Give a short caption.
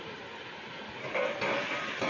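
Chicken and potato pieces sizzling as they are slow-fried (kosha) in a spiced masala in a metal kadai.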